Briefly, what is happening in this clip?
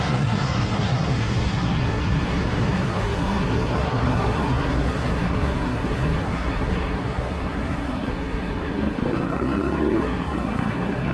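Airbus A321neo's Pratt & Whitney PW1100G geared turbofan engines running at high power as the jet rolls away down the runway: a steady jet roar that slowly fades.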